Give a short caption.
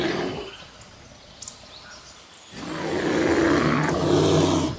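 Brown bear growling in several long, rough bouts with short pauses between, and small birds chirping faintly behind.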